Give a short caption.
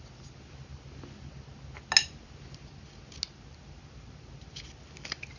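Small plastic toy bottles being handled: a series of sharp plastic clicks and taps, about seven in all.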